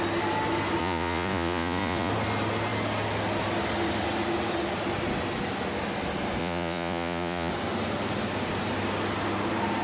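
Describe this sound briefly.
New Holland T7200 tractor running steadily under load while its PTO-driven stone crusher grinds rocks into the soil, a continuous heavy rumble with rattling from the crusher.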